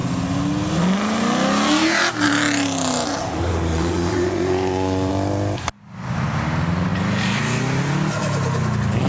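Car engine revving as it accelerates past, its pitch climbing then falling away, with a rush of exhaust and tyre noise as it goes by. The sound cuts off suddenly about five and a half seconds in. Then another car's engine revs up and down as it pulls away.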